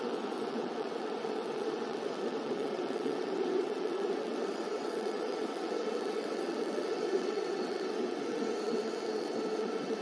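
Steady static-like noise with a faint hum.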